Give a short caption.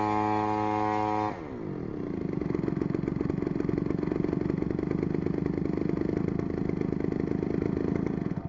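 RCGF 55cc two-stroke petrol engine of a 30% scale P-51 Mustang model plane running at low speed as it taxis on grass, its pitch wavering.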